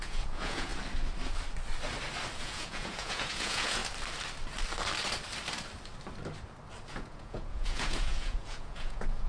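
Foam packing sheet rustling and crinkling in irregular bursts as it is pulled and handled, loudest a little before halfway, with a boxy echo from the bare metal van body.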